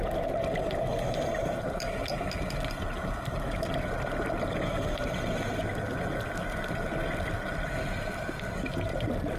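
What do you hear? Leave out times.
Muffled underwater ambience picked up through a GoPro Hero4 Silver's waterproof housing on a coral reef dive: a steady low rushing.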